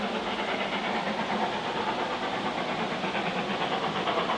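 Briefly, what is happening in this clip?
Great Western Railway Manor-class 4-6-0 steam locomotive No. 7822 Foxcote Manor approaching under steam.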